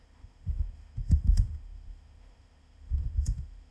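Keystrokes on a computer keyboard in two short bursts of clicks, one about a second in and another near the end, as a command is typed.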